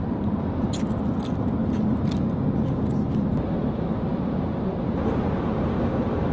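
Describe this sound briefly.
Steady road and engine noise of a car cruising at highway speed, heard from inside the cabin.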